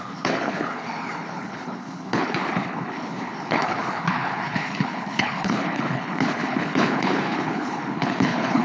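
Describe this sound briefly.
Aerial fireworks shells bursting.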